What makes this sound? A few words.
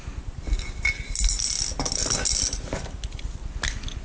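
spray can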